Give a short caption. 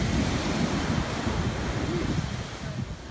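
Sea surf breaking and washing up the beach, with wind buffeting the microphone.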